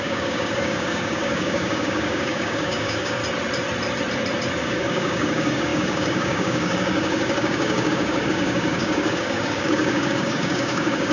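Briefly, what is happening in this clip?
Metal lathe running.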